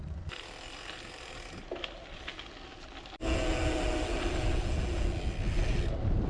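Gravel bike riding noise: tyres rolling and wind on the microphone, quieter at first, then much louder and rumbling after an abrupt cut about three seconds in.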